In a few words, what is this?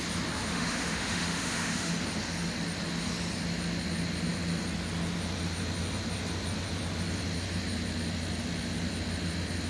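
engine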